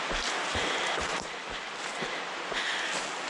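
A hiker's footsteps on a dirt forest trail: soft, irregular thuds with a faint rustle of brush and pack, and one sharp click about one and a half seconds in.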